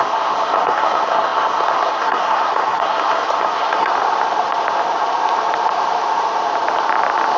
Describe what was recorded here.
Mine 7 is the only active mine in Longyearbyen and provides the town with coal. The recordings are from in the mine. The noise level inside is immense and I recorded by using contact mics on the different infrastructure connected to the machinery. The field recording is a part of The Cold Coast Archive.